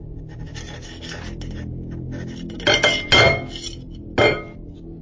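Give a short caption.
Metal cutlery clinking against a ridged glass plate as a slice of banana cake is served onto it: faint scraping.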